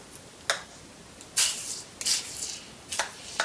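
Several faint, short hisses from an aerosol can of CLP gun cleaner sprayed in brief bursts, with a light click of handling about half a second in.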